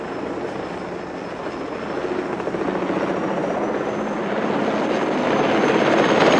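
Helicopter approaching, its rotor noise and turbine whine growing steadily louder, with the whine slowly rising in pitch. A brief sharp sound comes right at the start.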